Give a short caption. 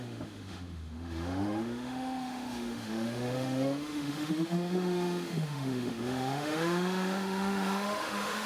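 Small off-road 4x4's engine revving up and down over and over while it drives through deep mud.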